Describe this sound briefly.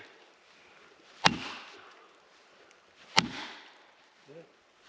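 Poll of an axe striking a felling wedge set in the back cut of a tree, driving it in.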